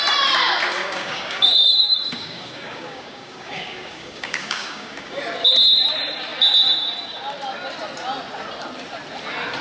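Indoor basketball game sounds: the ball bouncing on the court, sneakers squeaking sharply on the floor about three times, and spectators' voices and shouts echoing in a large gym.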